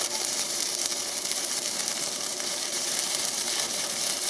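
Stick-welding arc from a 3/32-inch 7018 electrode on a mini inverter welder near 90 amps: a steady crackle and hiss of an arc running smoothly, cut off suddenly near the end as the arc is broken.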